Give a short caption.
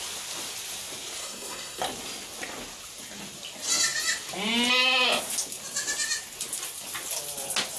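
Goats bleating, about eight separate calls from several animals.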